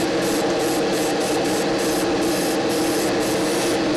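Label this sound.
airbrush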